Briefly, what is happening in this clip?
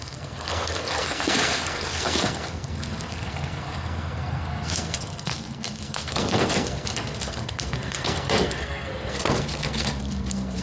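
Pond water sloshing and splashing as a person wades and grabs a fish by hand, with bursts of splashing.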